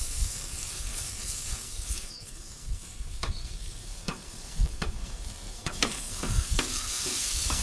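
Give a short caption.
Butter and eggs sizzling on a hot metal griddle over a fire, with dates frying in the bubbling butter and a spoon stirring and scraping among them. There are occasional low bumps and scattered short clicks.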